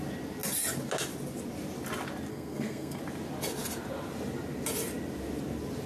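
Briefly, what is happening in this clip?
Kitchen knife chopping green onions on a wooden cutting board.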